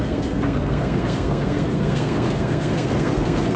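A standing railway locomotive running close by: a steady low rumble with faint ticks over it.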